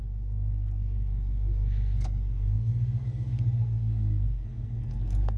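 Ford Mustang convertible driving with the top down: a low, steady engine drone with road noise, swelling for about a second and a half in the middle and then easing off, with a few light jingling clicks over it.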